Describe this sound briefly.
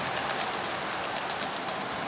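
HO-scale model train rolling past, its wheels and cars giving a steady rattle of rapid fine clicks over the track.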